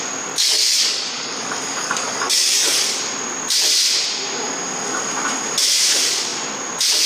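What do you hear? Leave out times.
Athena Combi shrink-wrapping machine running as it wraps CD/DVD cases in shrink film: a steady mechanical running noise with a thin, steady high tone.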